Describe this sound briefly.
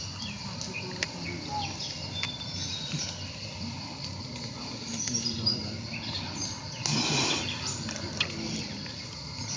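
Outdoor woodland ambience with birds chirping in short high calls.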